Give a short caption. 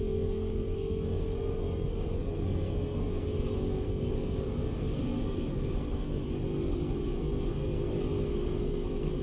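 2016 Ford Mustang GT's 5.0-litre V8, heard from inside the cabin, accelerating hard through the gears of its manual gearbox.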